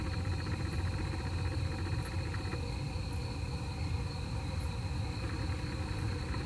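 Night insects, crickets, trilling steadily in high, continuous tones over a low, steady rumble.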